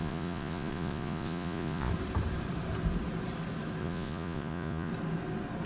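Onion and bell pepper strips sizzling steadily in oil in a nonstick pan as they are stir-fried with chopsticks, with a few light clicks.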